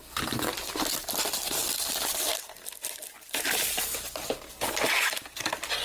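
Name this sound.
plastic wrapper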